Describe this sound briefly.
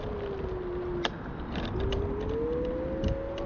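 Ride noise from a three-wheeled Yimi S600 electric scooter: steady road and wind rumble with frequent short rattling knocks.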